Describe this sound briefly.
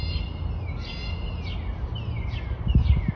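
Birds chirping and calling: many short falling chirps.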